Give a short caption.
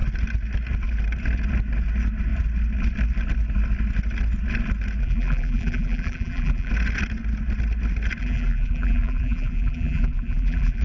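Wind buffeting an action camera's microphone on a fast mountain-bike descent: a loud, steady rumble, with tyre noise on the leaf-covered dirt trail and frequent short clicks and rattles from the bike.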